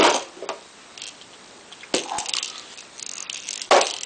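Hard plastic toys knocking and clattering as a red plastic toy is banged against a VTech baby walker's plastic activity panel: three sharp knocks, one at the start, one about two seconds in and one near the end, each with a brief rattle.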